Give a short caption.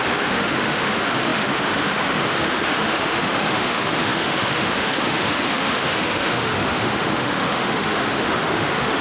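Steady rushing of a stream, an even wash of water noise.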